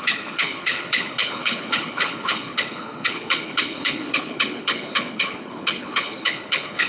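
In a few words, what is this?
waterfowl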